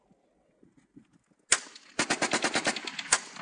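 Small-arms gunfire. A single shot comes about one and a half seconds in, then a rapid burst of automatic fire lasting about a second, ending with one more sharp shot.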